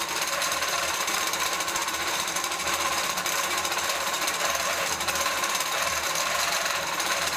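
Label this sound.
quilting machine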